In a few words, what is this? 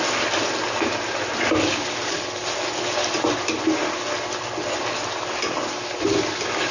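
frying food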